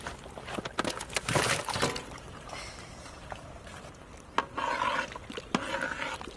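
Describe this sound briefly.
Whole Indian mackerel (bangda) sliding off a tray and dropping into a large pot of coconut-milk fish-curry gravy.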